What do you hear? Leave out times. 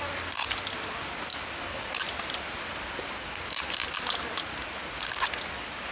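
Fresh herb sprigs being stripped and snapped by hand, small pieces dropping onto a stainless steel tray: irregular sharp clicks and snaps, sometimes two or three close together, over a steady faint hiss.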